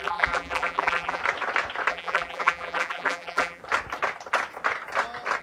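A group of children clapping their hands together in a fast, steady rhythm, with their voices mixed in.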